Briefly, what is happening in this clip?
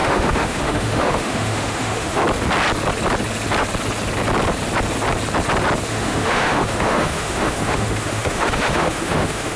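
Sikorsky S-61N helicopter hovering low overhead: loud, steady rotor and turbine engine noise with a constant high whine.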